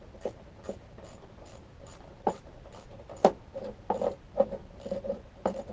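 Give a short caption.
A screwdriver turning a screw in the mower's deck cover.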